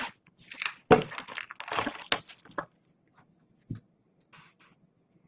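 Plastic shrink wrap being slit and torn off a trading-card hobby box: a run of crinkling and tearing over the first three seconds, then a few faint rustles.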